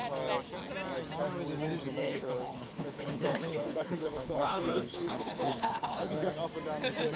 Square du Vert-Galant, Place du Pont Neuf, Paris, Frankrijk - Conversations in the park
General atmosphere and conversations in a very crowded Square Du Vert - Galant, a tiny park on the very edge of Île de la Cité in Parijs.